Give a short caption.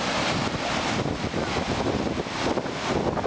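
Floodwater rushing through a breach in an earthen embankment: loud, steady churning of fast brown rapids, with wind on the microphone.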